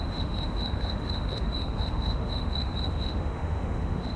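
Cricket chirping: a regular run of short high chirps, about four a second, that stops for about a second midway and then starts again, over a low steady background rumble.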